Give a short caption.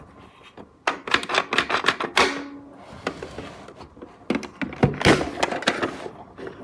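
Hands handling small plastic toy pieces and packaging from a toy doctor and dentist play set: irregular clusters of clicks, taps and rustles.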